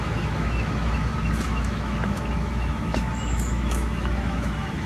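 Steady low outdoor rumble with a few faint clicks and brief high squeaks.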